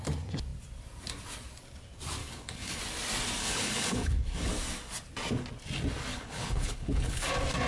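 Someone moving about in an attic over wooden joists: scuffing and rubbing, with repeated dull knocks on the wood.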